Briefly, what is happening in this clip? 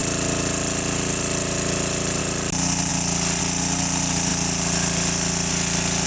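Small engine-driven water pump running steadily. Its tone and loudness change abruptly several times.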